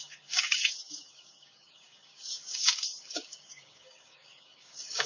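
A steel ruler and a large sheet of drawing paper being handled and shifted while pencil marks are made against the ruler: brief scraping and rustling, three times.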